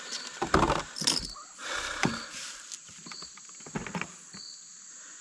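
Irregular knocks, taps and rustling from an angler moving about on a plastic fishing kayak.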